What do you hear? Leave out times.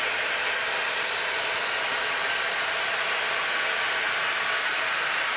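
Compressed air from an SCBA bottle hissing steadily through the inflation hose into an inflatable rescue boat's floor valve as it is filled until firm.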